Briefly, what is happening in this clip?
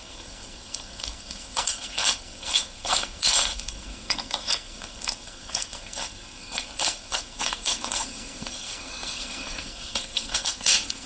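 Cordless drill running an SDS masonry bit clamped in its keyless chuck, in four short runs with the motor whine rising as each spins up; the SDS bit wobbles in this ordinary chuck. Before the runs, scattered small clicks of the bit and chuck being handled and tightened.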